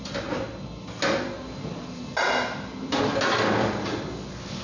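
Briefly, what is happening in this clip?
Kitchenware clinking and knocking: a handful of separate sharp knocks of a drinking glass and metal pans.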